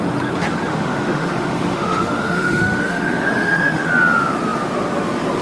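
Emergency vehicle siren over steady outdoor background noise: a quick warbling yelp at first, then a slow wail that rises, peaks about two-thirds of the way through and falls again.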